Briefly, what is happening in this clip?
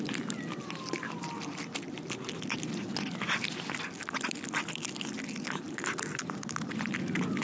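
Several cats eating fish, right next to a close microphone: wet chewing and smacking with dense, irregular crunchy clicks. A few short, high, falling mews come in here and there.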